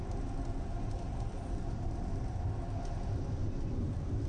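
Hyderabad Metro electric train running at speed between stations, heard from inside the carriage: a steady low rumble of wheels on rail with a faint even hum over it.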